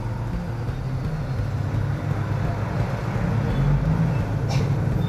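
Steady low rumble of road traffic and vehicle engines, with a brief hiss near the end.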